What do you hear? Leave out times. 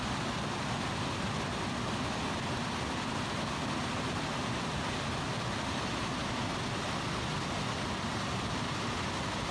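Mountain river running fast over boulders through white-water rapids: a steady, unbroken rush of water.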